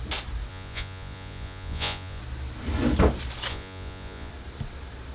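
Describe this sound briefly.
Small handling noises from working on a metal RCA jack box: a few light clicks and a short rustle.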